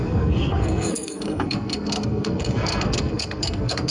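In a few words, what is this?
tool clicking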